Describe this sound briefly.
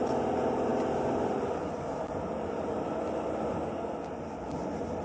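Road and engine noise inside a moving car's cabin: a steady rumble.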